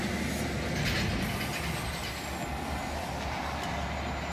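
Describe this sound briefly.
Road traffic.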